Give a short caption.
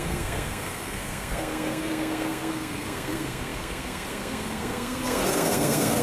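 Indistinct voices over a steady background rumble, with wavering voice-like tones.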